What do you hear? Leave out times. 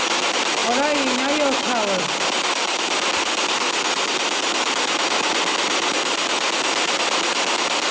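Loud, steady radio static hiss from a small LCD radio played through a cube speaker, used as a ghost-hunting spirit box.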